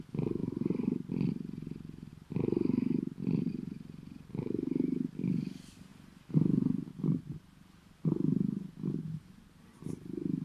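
Bengal cat purring deeply and quietly, in swells that come in pairs, a new pair about every two seconds, with short pauses between.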